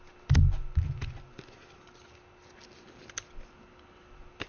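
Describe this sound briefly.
Trading cards and packs being handled on a table.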